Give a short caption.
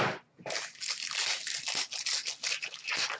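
Trading-card pack wrapper being handled.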